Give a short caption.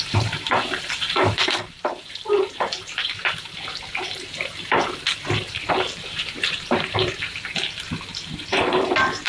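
Chopped onion sizzling in hot oil in a nonstick frying pan, stirred with a wooden spatula that scrapes and taps irregularly against the pan.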